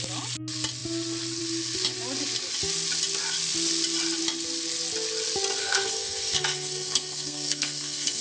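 Sliced onion and green chilli frying in hot oil with whole spices in an aluminium pressure cooker: a steady sizzle with small clicks and scrapes as they are tossed in and stirred. Under it run some low steady tones that change pitch every few seconds.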